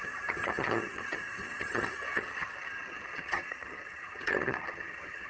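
Knocks and clatter of gear being handled in the cramped metal cabin of a B-25 Mitchell bomber: a few sharp knocks, the loudest about four and a half seconds in, among smaller clicks, over a steady background hum.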